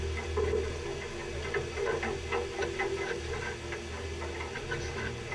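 Pole-and-line tuna fishing boat's machinery droning steadily, with irregular clicks and knocks on deck scattered through it.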